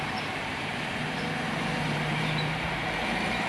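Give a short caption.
Southern Class 377 electric multiple unit pulling away, its traction motors whining and rising steadily in pitch as it accelerates.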